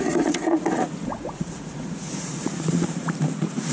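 Lake water splashing at the surface, with several sharp splashes in the first second, then gentle lapping and light wind on the microphone.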